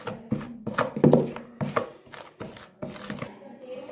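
A utensil scraping and knocking around a bowl, stirring a wet mix of spices and sauces in quick, irregular strokes that stop about three and a half seconds in.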